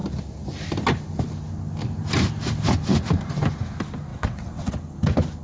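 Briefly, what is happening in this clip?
A thin, flexible carbon fiber trunk liner panel being slid and pressed into place against a matching panel, giving a series of irregular knocks and clicks.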